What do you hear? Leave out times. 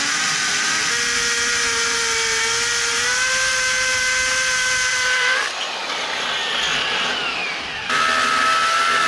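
A ratchet wrench clicking in short bursts as a bolt is tightened down on a winch mounting plate.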